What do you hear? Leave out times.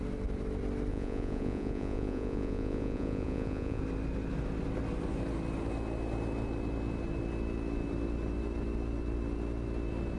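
Motorcycle engine running under way, its pitch slowly falling and rising as the road speed changes, with steady wind rush on the helmet microphone.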